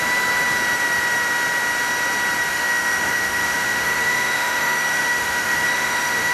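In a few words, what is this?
light aircraft engine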